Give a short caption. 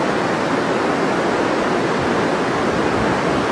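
River water rushing in a steady, unbroken flow.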